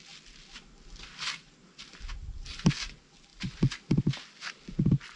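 Footsteps scuffing along a dirt forest path, with a run of heavier thumps from about three to five seconds in.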